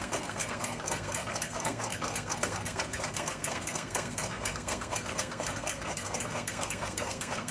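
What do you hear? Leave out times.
Russian submarine clock movement ticking.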